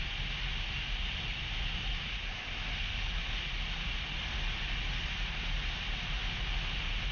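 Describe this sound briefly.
Steady rush of wind and road noise from a motorcycle at highway speed, with a low rumble underneath.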